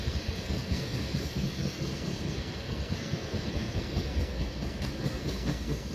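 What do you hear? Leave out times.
Crude oil tank cars of a freight train rolling past, a steady rumble with the steel wheels clicking over rail joints.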